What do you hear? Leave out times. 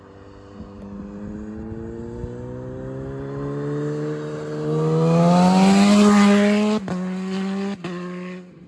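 Kawasaki Z H2's supercharged inline-four through a baffled Scorpion silencer, revving hard and pulling away, rising in pitch and dropping back at each of several gear changes before fading.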